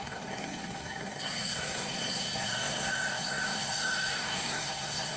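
A firefighter's power saw revving up, then cutting into corrugated metal: a steady motor hum, with a harsh, hissing cutting noise joining about a second in and holding.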